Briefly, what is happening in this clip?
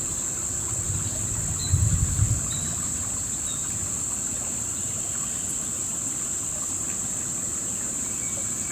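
Shallow river water trickling over stones, under a steady high-pitched insect drone.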